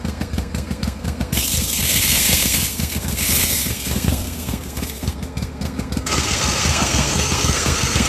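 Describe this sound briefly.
Small single-cylinder engine running steadily with a rapid, even thumping, driving the belt of a miniature juicer.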